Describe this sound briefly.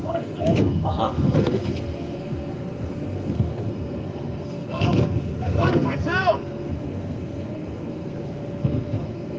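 Steady hum of the blower that keeps a BMX airbag lander inflated.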